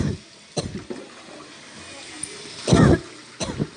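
Water poured from a plastic dipper splashing over a wet dog and onto a tiled floor: four sudden splashes, the loudest about three seconds in, with dripping between them.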